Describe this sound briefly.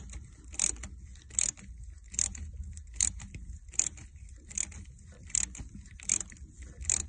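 Socket ratchet clicking in quick runs, over and over, as it is swung back and forth to turn a thread-cutting tool into a cylinder head bolt hole, with a couple of short pauses along the way.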